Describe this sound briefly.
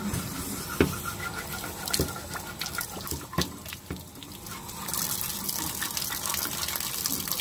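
Water gushing out of the drain opening of an Atwood RV water heater tank during back-flushing with a garden-hose flush wand, splashing down the outside of the RV as it washes white scale out of the tank.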